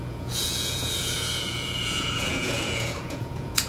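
A man's long, hissing breath out through the mouth, starting about half a second in and lasting nearly three seconds, then a short click near the end.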